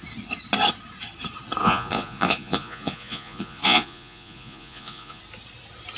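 Metal spatula clinking and scraping against a steel kadai as onions are stirred: a handful of sharp clinks in the first four seconds, then the stirring stops.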